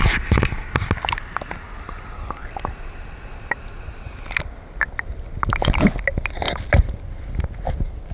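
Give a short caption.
River water sloshing and gurgling around a GoPro in its waterproof housing, with sharp knocks and clicks as the housing is handled against rocks and dipped under the surface.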